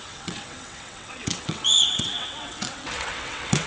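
Footballs being kicked on a grass pitch during a passing drill: a series of short, dull thuds, about seven in four seconds at irregular spacing. A brief high chirp sounds about halfway through.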